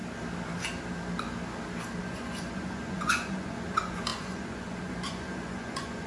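A metal spoon clicking and scraping against a metal measuring cup as lard is spooned and packed into it, giving irregular light ticks, one a little louder about three seconds in. A faint steady hum runs underneath.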